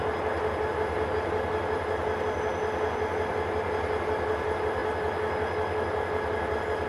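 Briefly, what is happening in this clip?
Broad-gauge LHB passenger coaches rolling slowly over curved track, a continuous wheel-on-rail rumble carrying a steady high squeal from the wheels on the curve. The sound slowly fades as the rear of the train passes.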